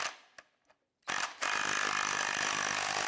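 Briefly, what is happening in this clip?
Cordless impact wrench with a 15/16-inch socket loosening the nut on a control arm shaft: a few short trigger bursts.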